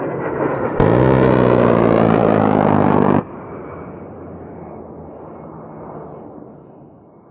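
A-10 Warthog's GAU-8 Avenger 30 mm rotary cannon firing one long burst, a deep buzzing 'BRRRT' that starts abruptly about half a second in and cuts off abruptly about two and a half seconds later. Around it is the rushing noise of the jet's engines, fading away near the end.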